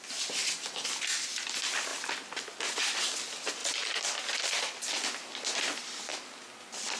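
Rustling and crinkling of a paper inner sleeve as a vinyl LP is handled and slid into it, in quick irregular scrapes.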